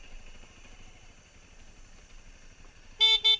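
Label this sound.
vehicle horn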